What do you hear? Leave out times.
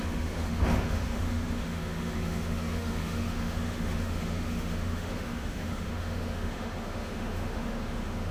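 Excavator's diesel engine running with a steady low drone that swells and eases as it works. Scattered metallic clanks and knocks come over it.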